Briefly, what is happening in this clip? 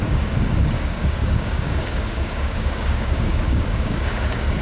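Wind buffeting the microphone over a steady rush of open harbour water, with no clear engine tone.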